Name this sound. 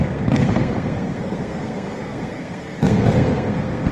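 fireworks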